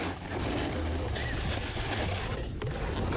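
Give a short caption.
Snowboard sliding and scraping over groomed snow at speed: a steady rumbling hiss.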